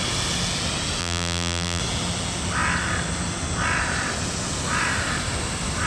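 A crow cawing four times, about a second apart, over a steady background hiss.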